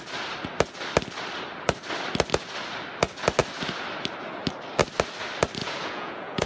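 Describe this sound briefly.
Fireworks cake firing from the ground.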